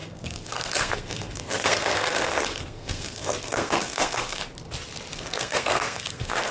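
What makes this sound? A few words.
packing tape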